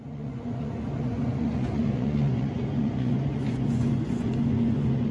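Steady mechanical hum of a supermarket's background, its refrigerated display cases and ventilation, fading in over the first second.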